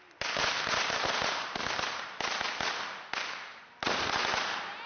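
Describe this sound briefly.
Consumer firework going off in repeated volleys.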